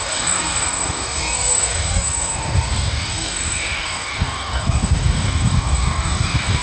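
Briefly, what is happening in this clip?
Radio-controlled model Sukhoi plane in flight: a faint motor-and-propeller whine that rises and falls in pitch as it manoeuvres, with wind gusting on the microphone.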